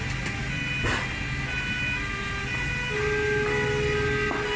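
Emergency-vehicle sirens sounding, their tones switching between steady pitches, over the low rumble of vehicle engines, with a single knock about a second in.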